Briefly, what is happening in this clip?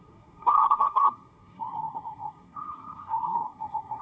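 Zebra dove (perkutut) cooing.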